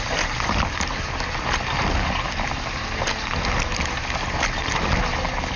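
Water spraying from a dishwasher's rotating spray arm and splashing against the racks and dishes, a steady rushing wash with a low rumble and irregular sharp splashes.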